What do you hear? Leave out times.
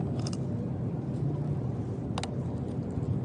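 Robot manipulator arm's servo motors running with a steady low hum as the arm moves.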